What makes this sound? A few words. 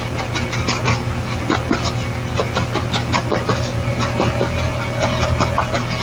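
felting needle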